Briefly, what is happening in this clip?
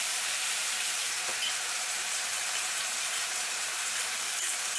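Minced pork sizzling steadily in a nonstick wok with soy sauce.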